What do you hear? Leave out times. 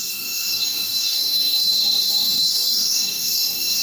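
Small 6-volt DC motor with a brass drill chuck spinning freely at full speed, unloaded, with a steady high whine.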